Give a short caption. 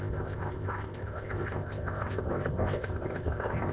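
Pot of fish and cabbage broth at a boil, bubbling faintly with soft irregular pops and patter.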